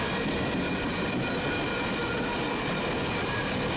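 Empty steel coal gondolas of a long freight train rolling past: a steady, loud rumble of steel wheels on rail, with a faint high whine running through it.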